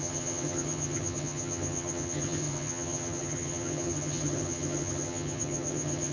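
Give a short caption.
A cricket trilling steadily on one high note, over a low steady hum.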